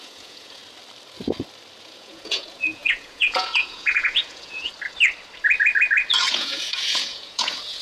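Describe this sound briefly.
Spice paste and chicken pieces sizzling in hot oil in a pan, with a metal spatula clicking and scraping against the pan as they are stirred.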